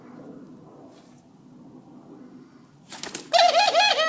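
Fledgling mourning dove calling: a loud, quick run of about six short squeaky notes, each rising and falling, starting about three and a half seconds in, just after a brief burst of noise.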